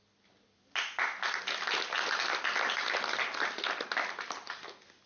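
Audience applauding, starting suddenly about a second in and dying away after about four seconds.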